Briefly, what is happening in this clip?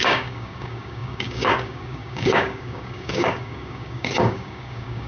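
Kitchen knife chopping a Japanese long green onion on a plastic cutting board.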